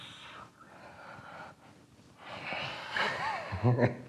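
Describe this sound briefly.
A man's breathy exhales with a few short hummed or voiced sounds.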